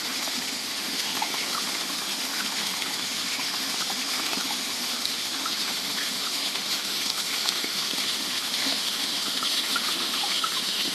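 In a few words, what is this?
stream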